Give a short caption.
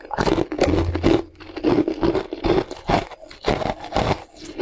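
Pieces of tinted ice bitten and chewed close to the microphone: a long run of sharp crunches and crackles, with a few brief pauses between bites.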